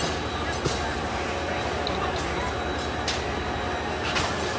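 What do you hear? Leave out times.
A parked fire truck's diesel engine running steadily with a low rumble.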